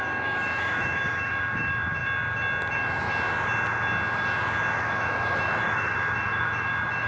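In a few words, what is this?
crossing bell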